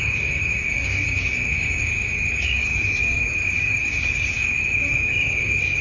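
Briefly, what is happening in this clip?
Steady high-pitched ringing of night insects, several held tones at once, over a low rumble.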